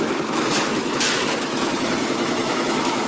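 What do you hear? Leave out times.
Engine-driven drum concrete mixer running steadily.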